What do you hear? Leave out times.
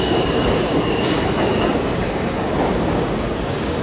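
R142-series New York subway train running through the station.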